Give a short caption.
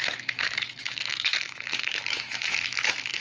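Foil wrapper of a Pokémon booster pack crinkling and tearing as it is opened: a dense run of crackles.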